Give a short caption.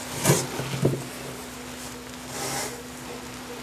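Soft rustling and scratching as a hand handles kittens about two weeks old and they stir on blankets in a cardboard box.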